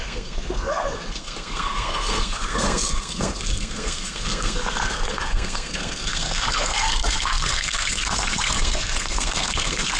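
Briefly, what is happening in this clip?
Water trickling and splashing.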